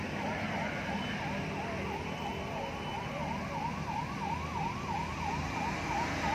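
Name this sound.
siren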